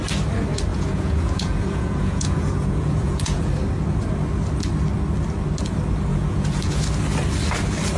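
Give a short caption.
Gloved fingers picking and pulling at a T-shirt's stitched print panel: scattered sharp clicks and faint rustles at irregular intervals over a steady low hum.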